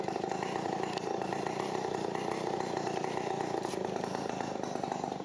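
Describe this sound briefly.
A chainsaw running steadily, a continuous drone that holds one pitch without revving up or down.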